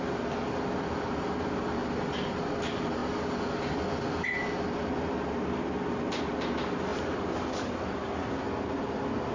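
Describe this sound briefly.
Dover hydraulic elevator car travelling with a steady hum.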